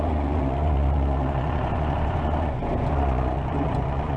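International Harvester 533 tractor engine running steadily as the tractor drives along, heard from inside the cab.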